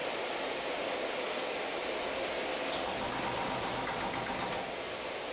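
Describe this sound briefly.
Sundae stuffing machine running with a steady mechanical rushing noise while casings are filled with glass-noodle and rice filling.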